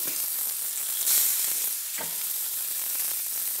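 Paste-coated chicken breasts sizzling steadily on a very hot, oiled ribbed grill plate. The sizzle surges about a second in, as a second breast goes down on the plate.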